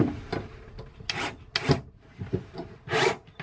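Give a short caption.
Cordless drill boring into plywood in a series of short bursts, each one a coarse rasping of the bit in the wood.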